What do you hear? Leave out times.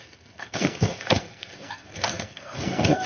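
Thin plastic fish bags crinkling and crackling as they are handled and opened in quick, irregular bursts.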